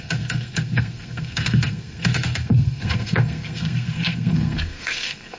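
Plastic body and film spool of a Holga 120 Pano camera clicking and tapping in quick, irregular strokes as 120 roll film is loaded by hand, with a brief rustle of the film's paper backing about four and a half seconds in.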